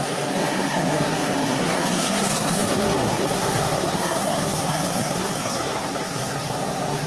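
A motor engine running steadily with a fast, even pulse. It swells a little a couple of seconds in, then slowly fades.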